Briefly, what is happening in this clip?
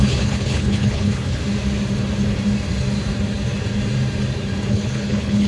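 Freight train of ethanol tank cars rolling steadily past.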